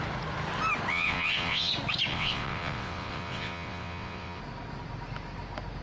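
Long-tailed macaque squealing: a quick run of high, wavering squeals and harsh screeches starting about a second in and over within about a second and a half.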